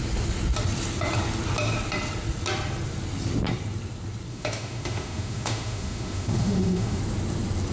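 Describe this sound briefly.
Spicy Korean stir-fry sizzling in a wide pan on a tabletop burner. A metal spatula scrapes and knocks against the pan as the food is turned.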